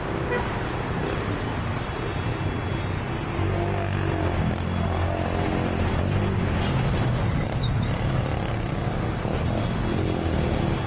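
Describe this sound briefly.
Road traffic pushing through flood water: motorcycle and car engines running over a steady wash of noise.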